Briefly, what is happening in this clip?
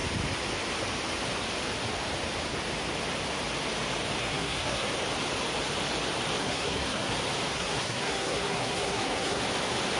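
Waterfall running: a steady, even rush of falling water.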